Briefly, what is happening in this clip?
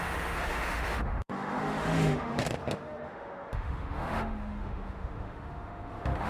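Mercedes-AMG E63's 4.0-litre twin-turbo V8 driven hard on a track.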